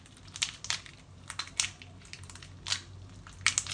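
Homemade slime with toothpaste worked into it being squeezed and kneaded between the fingers, giving irregular sticky clicks and crackles, a few each second.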